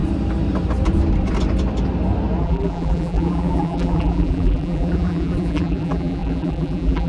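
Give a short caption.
Caterpillar 313 hydraulic excavator's diesel engine running steadily, heard from inside the cab, with a gently shifting hydraulic whine and a few sharp clicks and knocks as the machine works.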